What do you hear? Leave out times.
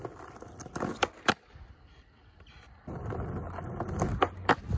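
Skateboard trying 50-50 grinds on a dry, unwaxed concrete curb: wheels rolling on asphalt, with repeated sharp clacks and knocks as the board pops and the metal trucks hit the curb edge.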